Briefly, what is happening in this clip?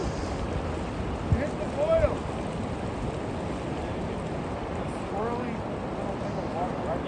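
Steady rush of a river's whitewater pouring over a play wave, with faint distant voices calling out now and then. A few brief low bumps of wind hit the microphone.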